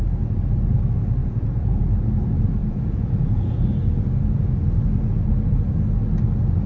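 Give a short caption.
Steady low rumble of engine and road noise inside the cabin of a moving car.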